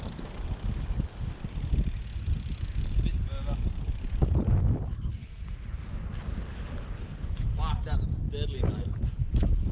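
Wind buffeting the microphone in a steady low rumble, with short snatches of voices about three and a half seconds in and near the end.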